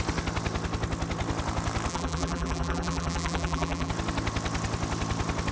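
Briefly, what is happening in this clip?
Helicopter noise heard from aboard the aircraft: the rapid, even chop of the rotor blades over a steady engine drone.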